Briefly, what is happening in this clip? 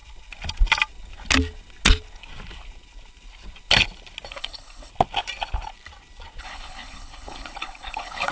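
Water sloshing and trickling, with scattered sharp knocks and clicks.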